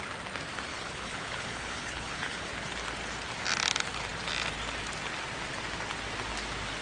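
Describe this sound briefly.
Steady rain falling on surfaces, an even hiss with a few sharper drop taps.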